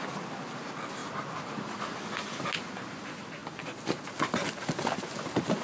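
Corgi nosing and pushing a ball across grass: scattered short knocks and scuffs, the sharpest about two and a half seconds in and a few more close together near the end.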